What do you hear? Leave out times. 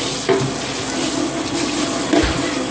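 Kitchen tap running into a stainless steel sink while a mesh strainer is rinsed under it.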